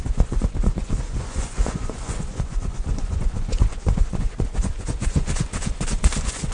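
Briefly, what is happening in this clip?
Hands massaging bare skin close to the microphone.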